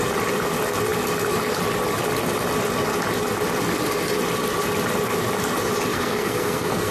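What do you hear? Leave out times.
Tomato-and-potato curry gravy boiling in a kadai, a steady bubbling with a faint steady hum under it.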